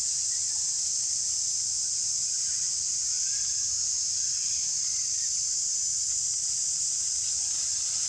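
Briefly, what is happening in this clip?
Steady high-pitched drone of insects.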